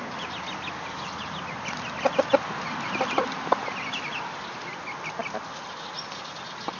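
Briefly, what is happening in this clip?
Hens clucking in short runs of quick, low clucks.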